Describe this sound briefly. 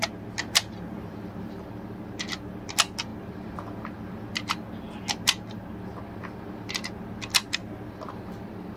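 Rifle cartridges being pressed one at a time into a rifle magazine, each round clicking as it snaps under the feed lips.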